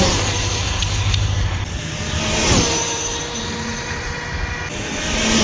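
Brushless electric Traxxas Slash 4x4 RC car speeding past in three fly-bys about three seconds apart. Each pass is a high motor whine that rises to a peak and drops in pitch as the car goes by.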